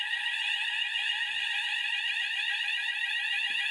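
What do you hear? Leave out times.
Fire alarm sounders of a Hochiki ESP addressable fire alarm system going off together, set off by a manual call point test. The loud, fast-sweeping alarm tone starts abruptly and holds steady, with faint knocks of handling and footsteps underneath.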